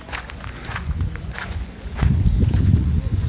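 Footsteps of a person walking, under a low rumble on the microphone that grows louder a little past halfway.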